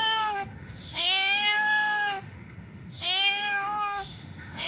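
Male tabby cat giving long, drawn-out mating calls to a female, repeated with short pauses. Each call rises at the start, then holds its pitch. The first call ends just in, two full calls follow, and another begins near the end.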